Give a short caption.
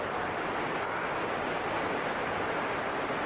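Steady rush of La Fortuna waterfall and the boulder-strewn river rapids below it, an even, unbroken water noise.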